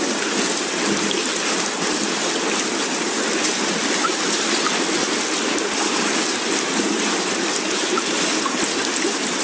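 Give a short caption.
Steady water ambience: an even rushing hiss with a faint patter of droplets, holding level with no rise and fall.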